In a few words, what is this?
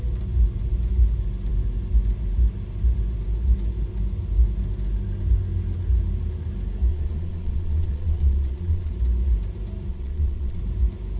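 car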